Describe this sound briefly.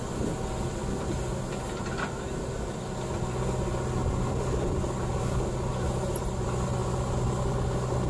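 JCB 3DX backhoe loader's diesel engine running steadily while the backhoe arm digs soil.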